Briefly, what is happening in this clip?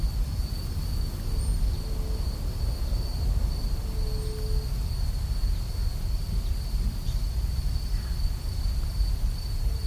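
Nature ambience: a steady high-pitched insect trill over a low wind-like rumble.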